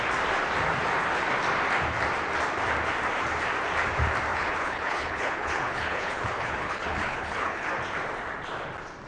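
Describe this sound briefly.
Audience applauding after an orchestral performance.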